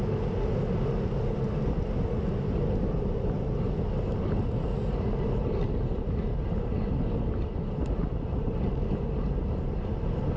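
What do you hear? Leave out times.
Wind and road noise on a bicycle-mounted action camera while riding: a loud, steady rush.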